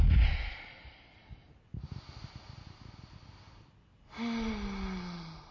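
A woman breathing heavily: a loud exhale that blows on the microphone just after the start, quieter breathing, then a long voiced sigh that falls in pitch near the end.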